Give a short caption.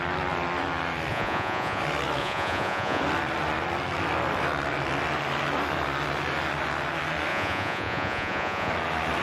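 A field of many motocross bikes running at high revs together: a dense, continuous engine buzz whose pitch wavers up and down as the riders work their throttles on the sand.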